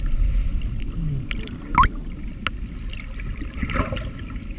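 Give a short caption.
Underwater sound picked up by an action camera while snorkeling.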